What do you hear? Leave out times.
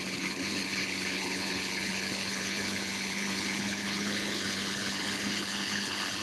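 Lamborghini Aventador SV's V12 starting up through a catless Fi Exhaust full system.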